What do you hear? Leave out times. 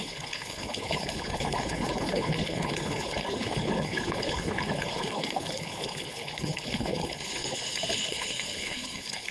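Scuba breathing heard underwater: a hissing inhale through the regulator.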